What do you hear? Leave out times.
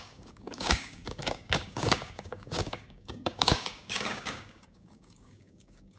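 Hands pulling apart and squeezing slime and clay pieces, making irregular sticky crackling and tearing sounds.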